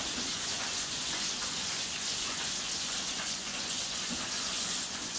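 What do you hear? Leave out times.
Heavy hailstorm: hailstones and rain pelting the ground and nearby surfaces in a loud, steady, dense clatter of countless small impacts.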